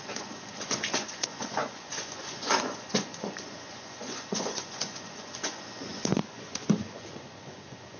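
Ferret clambering on a lace curtain: irregular scratching, clicking and scrabbling of its claws on the fabric, with a louder pair of knocks a little over six seconds in.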